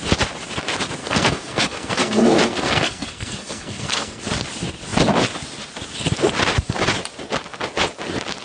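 A whiteboard being wiped clean with rapid back-and-forth strokes, giving a run of irregular rubbing and scuffing sounds.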